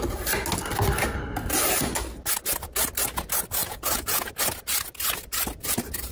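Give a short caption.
Cardboard being sliced into thin strips with a folding knife's plain edge (WE Knives Upshot, CPM 20CV blade), the sharp factory edge cutting cleanly. A few rustles of the cardboard being handled come first.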